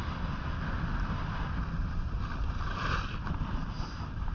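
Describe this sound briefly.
Wind buffeting the action-camera microphone during a downhill ski run, with the hiss and scrape of skis on packed snow swelling and fading from turn to turn.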